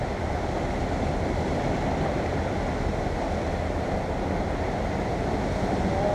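Steady wind rumbling on the microphone over waves washing against the shore rocks, with a brief faint pitched sound near the end.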